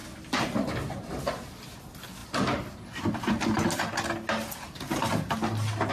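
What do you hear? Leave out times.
Bamboo poles knocking and clattering against wood and stone.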